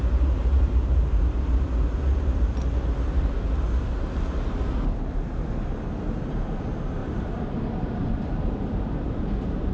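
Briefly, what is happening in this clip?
Wet city ambience.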